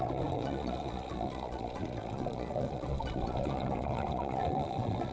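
Underwater water noise on the camera: a muffled rushing and bubbling that swells near the start and again about four seconds in.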